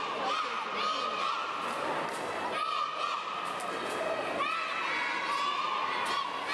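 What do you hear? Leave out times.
Young girls shouting a cheer chant together, loud and continuous, with a crowd cheering along.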